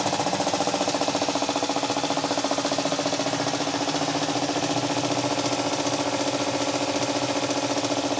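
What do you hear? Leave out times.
Speed Tech 1 HP belt-driven twin-cylinder piston air compressor running steadily, its electric motor driving the pump with an even mechanical hum and knock.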